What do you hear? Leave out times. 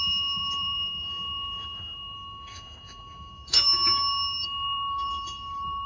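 Chrome desk service bells struck by cats' paws.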